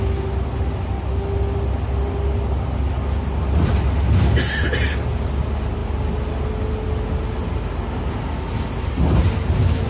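Bus interior noise while driving on a wet road: a steady low rumble of the ride with a faint steady whine, and a short hiss about four seconds in.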